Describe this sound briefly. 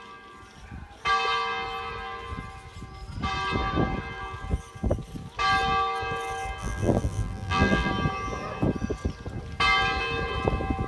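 A single church bell tolling slowly.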